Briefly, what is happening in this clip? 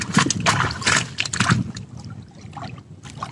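Lake water splashing and sloshing in irregular bursts as a mesh keep net is dipped and moved in the water.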